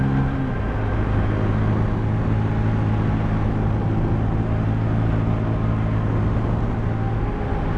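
Bajaj Pulsar N160 motorcycle's single-cylinder engine running at steady revs on the move, its pitch dropping a step about half a second in, over a steady rush of noise.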